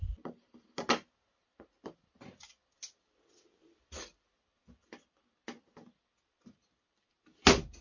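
Handling sounds of thin wooden strips and a metal mesh range-hood filter being picked up and laid on a workbench: soft thumps at first, then scattered light clicks and knocks, the loudest knock about seven and a half seconds in.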